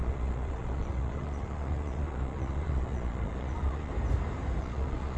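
Outdoor background sound: a steady low rumble, with a couple of faint short chirps about three and a half seconds in.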